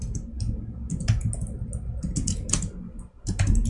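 Typing on a computer keyboard: quick, irregular keystrokes, with a brief pause a little past three seconds in before the keys start again.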